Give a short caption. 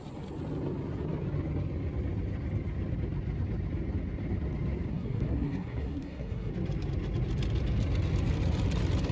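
Automatic tunnel car wash spraying water and foam onto a truck and scrubbing it with its brushes, heard from inside the cab over a low steady hum.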